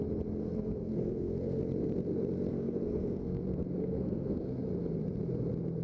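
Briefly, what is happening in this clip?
Yamaha Factor 150's single-cylinder four-stroke engine running under throttle while riding through a road tunnel, its engine note rising and falling with the throttle and echoing off the tunnel walls.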